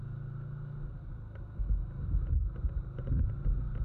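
Yamaha Virago XV125 air-cooled V-twin running at a steady low cruise through an exhaust with its baffle drilled out. Bursts of low rumble come in about two seconds in and again around three and a half seconds, and are louder than the engine.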